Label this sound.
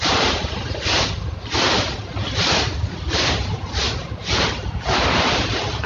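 broom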